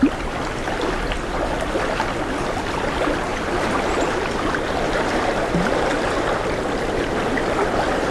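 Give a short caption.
Small waves lapping and trickling against a rocky lake shore, with scattered little splashes.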